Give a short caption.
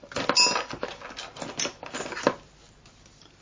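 Cardstock and small paper pieces being handled on a craft mat: a run of short rustles and taps.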